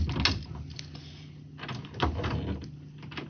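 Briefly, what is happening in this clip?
Knocking on a door.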